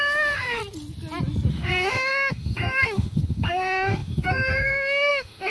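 German Shepherd whining in a series of high-pitched squeals while gripping a bite tug, about seven calls, most short and the longest held for about a second.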